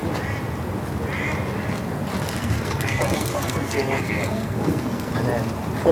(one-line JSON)
{"title": "The pedestrian bridge beside the River Kennet, Reading, UK - bikes, walkers and bottle-bank", "date": "2017-04-04 18:07:00", "description": "A few moments after the earlier sounds recorded here, you can hear someone dropping their bottles off at the bottle bank.", "latitude": "51.45", "longitude": "-0.96", "altitude": "39", "timezone": "Europe/London"}